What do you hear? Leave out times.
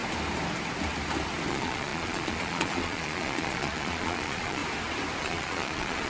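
Steady rain falling on corrugated metal roof sheeting, an even hiss with a few faint ticks of single drops.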